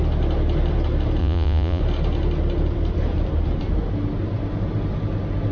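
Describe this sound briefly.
Scania K230UB city bus under way, heard from inside the cabin: the Scania DC9 diesel engine drones with road noise.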